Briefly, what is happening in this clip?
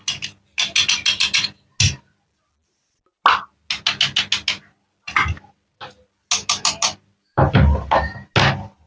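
Plastic toy fruit and vegetable pieces being handled: short clusters of clicks, knocks and rattling clatter as they are picked up, knocked together and set down on a wooden toy cutting board, with silent gaps between the bursts.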